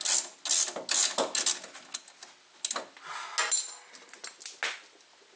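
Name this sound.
ratchet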